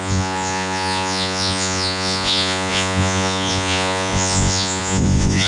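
A flock of small songbirds chirping all at once, a dense chatter of many short, high calls overlapping. A few low thumps come in near the end.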